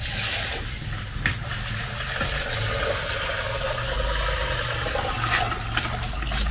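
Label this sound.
running water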